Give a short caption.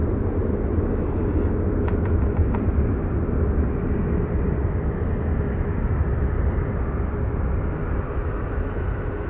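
Boeing 737-800 jet engines on departure.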